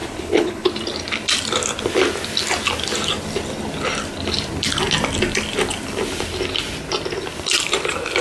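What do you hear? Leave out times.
A person chewing and biting pork pepper soup eaten by hand. The sound is irregular wet mouth smacks and clicks.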